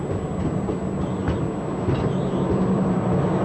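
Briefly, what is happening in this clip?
Indian Railways express passenger coach running at speed: a steady rumble of wheels on the track.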